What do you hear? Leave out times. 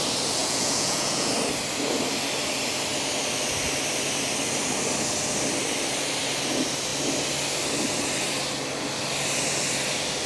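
Pressure-washer lance spraying a jet of water onto a car's bodywork to rinse off foam.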